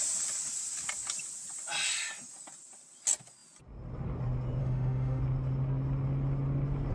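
Car and traffic noise recorded from inside a car: a fading stretch with a single sharp click, then a sudden change to a steady low engine hum with road rumble.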